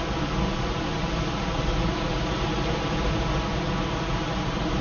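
Heavy rain falling steadily, an even hiss with no let-up. A faint steady hum runs underneath.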